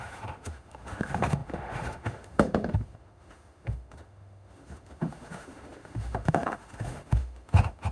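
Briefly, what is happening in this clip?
Irregular knocks, taps and scraping, as objects are handled and moved about.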